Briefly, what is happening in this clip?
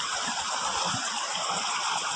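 Water sloshing and splashing around the legs of someone wading through shallow water.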